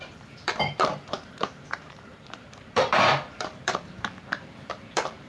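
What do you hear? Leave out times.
Steel ladle stirring a wet chickpea mixture in a stainless steel bowl.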